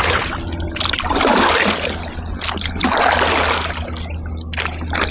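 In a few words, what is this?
kayak paddle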